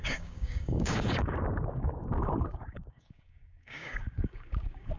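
Jump of about ten feet into an above-ground pool with the camera in hand: wind on the microphone during the fall, a loud splash about a second in, then gurgling, churning water as the camera goes under and comes back up to the surface.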